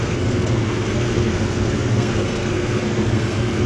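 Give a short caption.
Steady drone of a paint spray booth's ventilation fans.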